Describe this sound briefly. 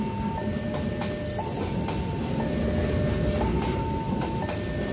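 Passenger train of stainless-steel coaches rolling past at a level crossing, with a steady rumble of wheels on rail. Over it the crossing's warning alarm keeps sounding, alternating between a high and a low tone.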